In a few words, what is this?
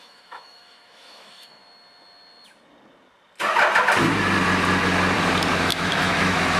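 motorcycle engine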